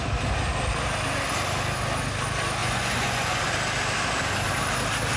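Semi truck's diesel engine running as the tractor-trailer draws near, the sound growing slowly louder toward the end.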